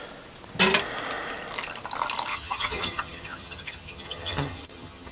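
Hot water poured from a stainless stovetop kettle into a Stanley steel pour-over coffee brewer, trickling and dripping unevenly. There is a sharp start a little under a second in and a dull thump about four and a half seconds in.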